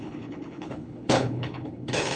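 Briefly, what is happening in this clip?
Whirlpool washing machine motor humming steadily while powered but not turning: the washer neither agitates nor spins, even with a new capacitor fitted.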